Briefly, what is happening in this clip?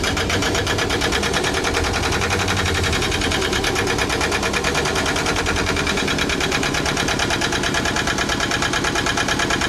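Small inboard boat engine running at idle in its open bay under the cabin floor, heard close up, a steady even beat, shortly after it has been started.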